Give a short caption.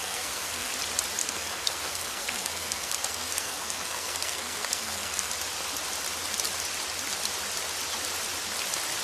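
Steady rain falling, an even hiss sprinkled with small drop ticks.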